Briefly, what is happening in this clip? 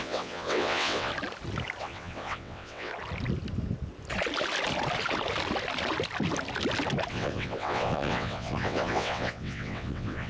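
Wind rushing on the microphone in gusts, with water splashing at the side of a kayak where a hooked fish is being fought.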